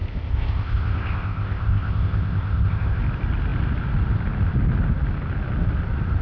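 Steady wind rushing over the camera microphone of a tandem paraglider in flight, a deep, buffeting rumble.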